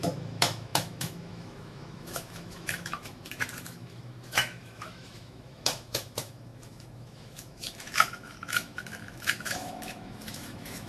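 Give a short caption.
Scattered clinks and taps of kitchen utensils and dishes.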